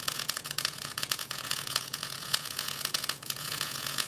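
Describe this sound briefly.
Arc welding on a trailer hitch.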